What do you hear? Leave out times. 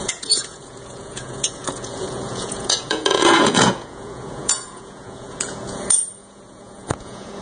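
Kitchen clatter: a metal fork clinking and scraping in a pan of sausages in sauce.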